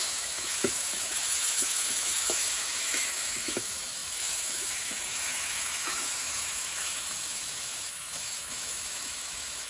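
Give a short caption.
Chunks of raw chicken breast sizzling in hot oil in an enamelled steel pan as they start to brown: a steady high hiss. A plastic spatula stirring the pieces makes a few light scrapes and taps now and then.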